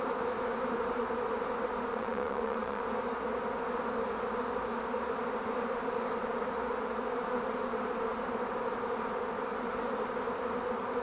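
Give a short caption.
A honeybee swarm buzzing at close range, a dense steady hum of many bees flying around and clustering on a swarm box as they are being hived.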